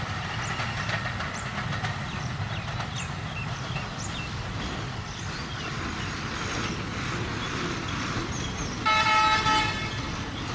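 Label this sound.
vehicle horn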